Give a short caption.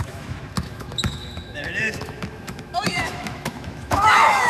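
Basketballs being dribbled on a hardwood court in a large, empty arena: repeated, irregular bouncing thuds.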